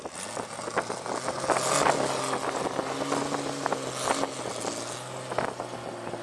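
Sand buggy engine running under load on a steep sand dune, its note held fairly steady through the middle, with a few short bursts of noise over it.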